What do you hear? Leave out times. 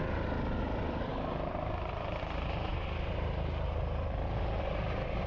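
Mountain rescue helicopter flying close by: a loud, steady rotor and engine sound whose pitch slowly slides up and down as it moves.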